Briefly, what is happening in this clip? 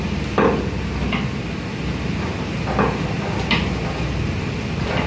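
Irregular metallic clicks and knocks as a hydraulic crimping tool's head is handled and repositioned on a cable connector, over a steady low hum.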